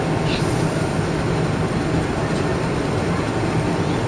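Steady cabin rumble of a Boeing 777-300ER taxiing, its GE90 engines running at low thrust, heard from inside the cabin.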